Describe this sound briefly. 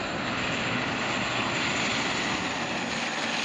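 Engines and propellers of a Bombardier Dash 8-Q400 turboprop airliner on landing, its two Pratt & Whitney PW150A turboprops loud as it passes low, with a steady low hum.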